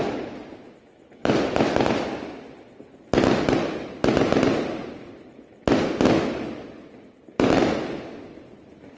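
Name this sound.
fireworks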